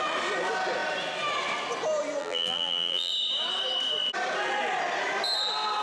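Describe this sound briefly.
Spectators' voices and chatter in a gymnasium during a wrestling bout.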